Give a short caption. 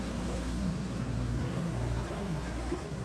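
Diesel four-wheel drives ploughing through a muddy water hole: engines running under load beneath a steady rush of water and mud spraying up from the wheels.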